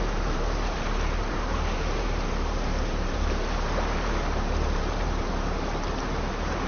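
Steady low rumble under a soft, even hiss: the distant drone of the cruise ship MSC Poesia coming in, with small waves lapping at the stone shore.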